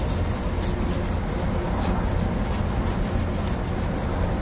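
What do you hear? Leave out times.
Hands squeezing and rubbing a terry cloth towel caked in scouring powder inside a basin of the powder, giving soft, quick crackling and scratching sounds, over a steady low background rumble.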